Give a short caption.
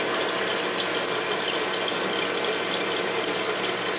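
Saltwater reef aquarium's water circulation: a steady rush of moving water with a steady pump hum underneath.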